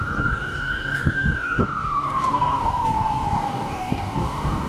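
An emergency vehicle siren in a slow wail. Its pitch climbs a little, falls steadily for about three seconds, then starts rising again near the end. Low city street rumble and a few knocks run underneath.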